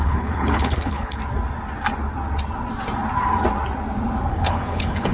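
A few light, irregular clicks and clinks as a large prop-nut socket and breaker bar are handled and fitted on the outdrive's prop nut, over a steady low background rumble.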